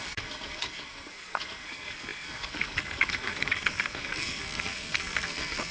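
Wind rushing over a bicycle-mounted camera's microphone while riding, with low road rumble and scattered rattling clicks from the moving bike.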